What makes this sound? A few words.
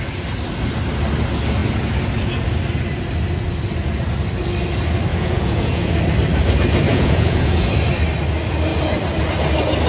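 train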